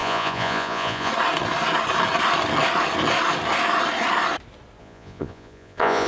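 Maple sap boiling hard in a small stainless pot, nearly down to syrup: a dense crackling bubble hiss that cuts off abruptly about four and a half seconds in. Near the end, a sharp knock opens a second, shorter burst of similar noise.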